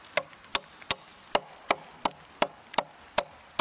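A CRKT Ma-Chete machete chopping into a dead log in a quick, even series of about eleven light strikes, roughly three a second, some with a brief high ring from the blade. The blows land with the forward part of the blade, where the chops do little.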